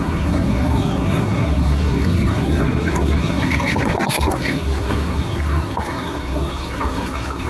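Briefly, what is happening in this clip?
A large flock of young white chickens clucking and cheeping continuously, with a few short sharp clicks scattered through.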